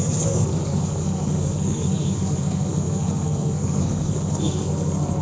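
A motor running steadily with a low, even drone while petrol is pumped through a nozzle into a motorcycle's fuel tank.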